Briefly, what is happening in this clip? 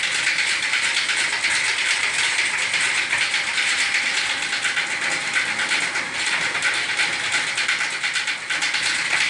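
Power drill spinning a flexible rotary chimney-cleaning rod inside a stainless-steel flue pipe, with a steady, unbroken motor noise throughout.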